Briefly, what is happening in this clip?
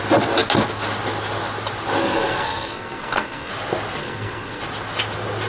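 A clear acrylic trading-card case and paper cards handled on a table.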